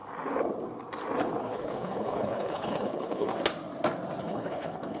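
Skateboard wheels rolling over concrete pavement: a steady rumble, with a few sharp clacks along the way.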